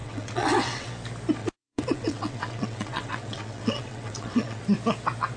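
A man eating with his hands: chewing and lip-smacking clicks with short hums and breathy sounds of enjoyment. A steady low hum runs underneath, and the sound drops out briefly about one and a half seconds in.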